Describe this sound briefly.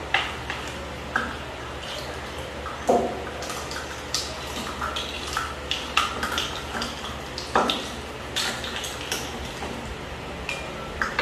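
Plastic measuring cups and jars being handled on a table: scattered light clicks and knocks as the nested cups are pulled apart.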